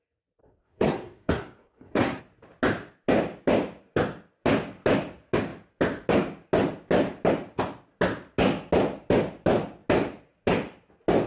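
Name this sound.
balloon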